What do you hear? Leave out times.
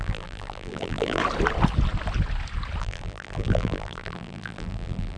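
Double-bladed kayak paddle strokes, the blades dipping and splashing in the water at an irregular pace, with wind rumbling on the microphone.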